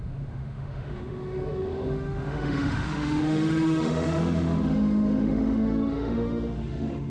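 A group of sport motorcycles riding past through a track corner, several engines at once rising in pitch as they accelerate. The sound builds to its loudest around the middle, with more bikes still running near the end.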